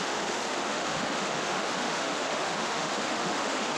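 A small mountain creek running over rocks and shallow riffles, a steady rushing of water.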